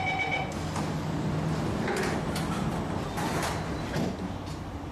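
Singapore MRT train's door-closing warning tone beeping rapidly, stopping under a second in. The sliding doors then slide shut with a couple of whooshes and meet with a thud just after four seconds, over the train's steady low hum.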